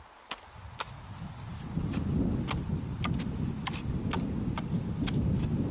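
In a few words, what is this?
hoe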